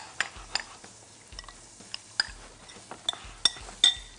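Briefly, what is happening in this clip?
Metal spoon clinking against a glass mixing bowl as a shredded mango salad is tossed: about a dozen irregular light clinks.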